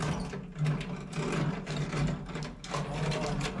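Hand-cranked Mutoscope viewer running, its reel of picture cards flicking past in a fast, continuous clatter over a low steady hum.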